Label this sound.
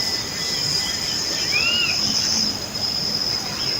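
birds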